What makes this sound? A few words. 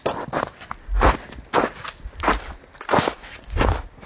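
footsteps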